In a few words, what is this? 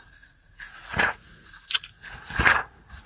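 book pages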